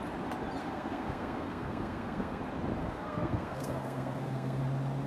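Steady outdoor background rumble, like distant traffic. About three and a half seconds in, a steady low hum joins it.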